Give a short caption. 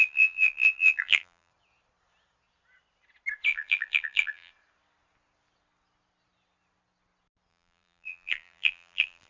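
A small songbird chirping in three short trilled phrases of quick repeated high notes, with silence between them.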